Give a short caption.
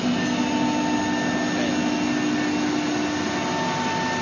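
Single-head CNC router running and cutting grooves into a board: a steady machine rush with a whine that comes and goes as the bit cuts.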